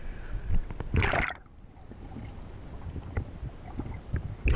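Seawater sloshing and splashing around a camera at the sea surface, with two loud splashes, about half a second in and near the end, and a duller, muffled stretch between them.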